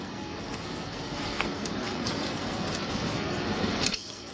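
Steady background noise with a few faint light clicks as a plastic traffic-light bracket and its cables are handled; the steady noise drops away abruptly near the end.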